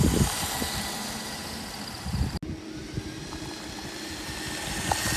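Remote-control LEGO Technic car driving on asphalt: its small electric motors running with a faint steady whine, over rumbling plastic tyres on the rough road. The rumble is loudest at the start while the car is close, then fades.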